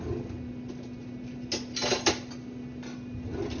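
A metal spoon clinking and scraping against a plastic container as a corn and black bean mix is spooned out, with a short run of clinks near the middle. A steady low hum runs underneath.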